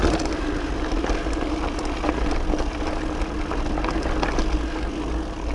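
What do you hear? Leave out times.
Specialized Camber Comp 650b full-suspension mountain bike rolling along a dirt trail: a steady whir and low rumble of tyres and drivetrain, with scattered knocks and rattles as it rolls over rocks.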